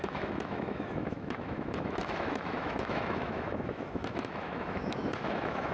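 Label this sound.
fireworks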